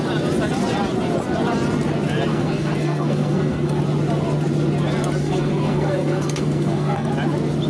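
Inside the cabin of a Boeing 737-800 taxiing at idle: its CFM56-7 engines and airflow make a steady drone with a constant low hum. Passengers chatter faintly in the background.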